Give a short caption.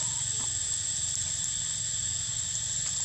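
Forest ambience dominated by a steady high-pitched insect drone over a low rumble.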